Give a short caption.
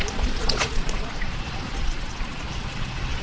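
Muddy pond water sloshing and splashing irregularly as it is stirred, with scattered small clicks and knocks.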